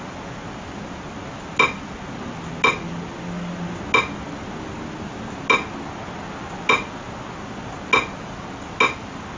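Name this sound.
click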